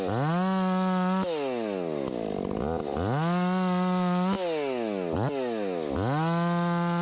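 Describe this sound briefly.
Stihl 500i fuel-injected two-stroke chainsaw bucking a tamarack log into rounds.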